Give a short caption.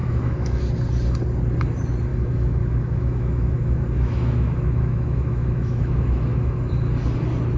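Steady low rumble and hum of a large room's ventilation.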